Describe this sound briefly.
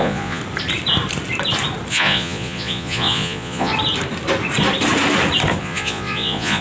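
Kitchen knife chopping winged beans on a wooden board: quick, irregular knocks of the blade against the wood.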